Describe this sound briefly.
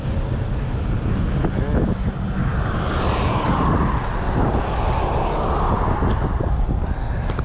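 Wind buffeting a bare action-camera microphone, its windscreen broken, while riding an e-bike, with cars passing on the road.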